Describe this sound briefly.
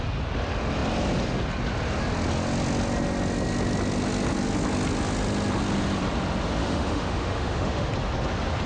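ATV engine running hard off-road, its pitch rising and falling with the throttle.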